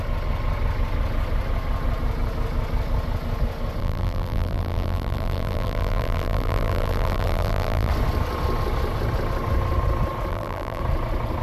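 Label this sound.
truck engine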